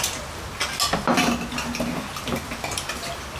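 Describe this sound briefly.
Scattered clicks and clinks of dishes, a spoon and food being handled at a meal, coming at an irregular pace.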